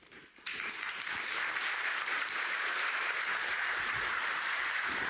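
Audience applauding, starting suddenly under half a second in and holding steady.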